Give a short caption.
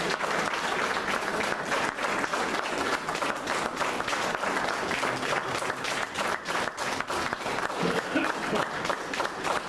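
Audience applauding steadily, a dense patter of many hands clapping.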